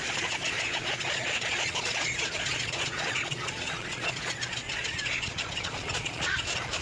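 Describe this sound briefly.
Many birds calling at once: a steady chatter of short, harsh calls.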